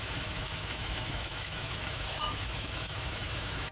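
Batter-coated oyster mushroom strips deep-frying in hot oil, fried golden and crisp, with a steady sizzle. It cuts off suddenly near the end.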